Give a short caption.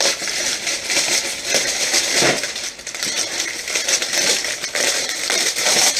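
Crinkling plastic wrap and a cardboard box being handled and opened, with many small clicks and knocks running throughout.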